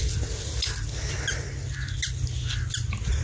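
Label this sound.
birds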